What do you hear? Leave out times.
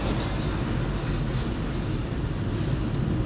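Steady engine and road noise heard from inside a moving car's cabin in highway traffic.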